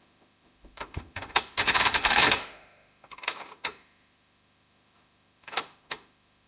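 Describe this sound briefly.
Walther WSR 16 mechanical calculator's registers being cleared to zero: bursts of sharp mechanical clicking and rattling as the number wheels are spun back, with single clicks between.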